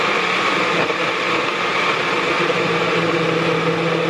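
Countertop blender running steadily, blending fruit and almond milk into a smoothie; the motor's tone drops slightly in pitch about three seconds in.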